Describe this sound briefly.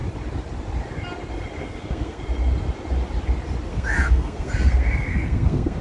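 Crows cawing.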